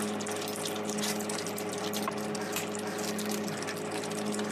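Close-up eating sounds: slurping stir-fried instant noodles and chewing, with many small wet mouth clicks and one sharper click about two seconds in, over a steady low hum.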